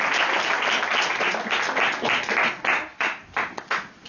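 Audience applauding; the applause thins after about two and a half seconds into a few scattered claps and dies out near the end.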